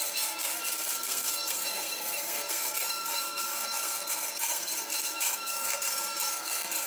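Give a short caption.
Large wood lathe spinning a big log, with a steady high whine, while a hand-held turning tool scrapes and cuts the spinning wood in a rapid, continuous clatter.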